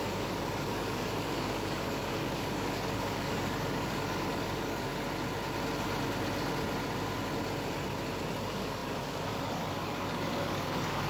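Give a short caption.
Tow truck's engine idling steadily, a constant heavy running sound with a faint steady whine.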